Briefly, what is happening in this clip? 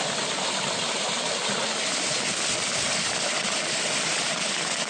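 Steady trickling and splashing of running water, with small scattered ticks and drips.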